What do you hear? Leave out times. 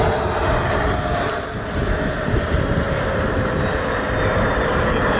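Model jet's small turbine engine running with a loud, high whine and rushing exhaust. The whine slowly rises and falls in pitch.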